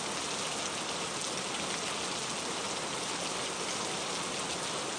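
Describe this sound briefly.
Steady heavy rain: a dense, even hiss of falling rain with a few faint drop ticks.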